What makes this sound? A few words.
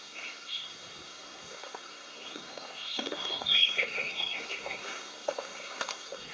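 bird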